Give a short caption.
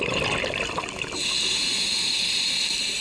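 A scuba diver breathing through a regulator, heard underwater: long stretches of gurgling exhaled bubbles, broken a few times by a short hiss as a breath is drawn.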